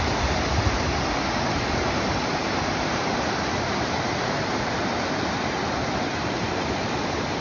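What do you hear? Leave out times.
Steady rush of flowing river water, an even hiss-like roar with no breaks.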